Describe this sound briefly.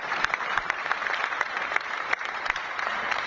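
Arena crowd applauding a point just won in a table tennis match: dense, steady clapping.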